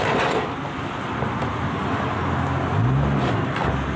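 Hands squeezing and turning a damp bread-and-bran fishing bait mix in a rubber tub, a steady rustling and squishing that is loudest in the first half second. About three seconds in, a motor engine's note rises and falls over a low hum.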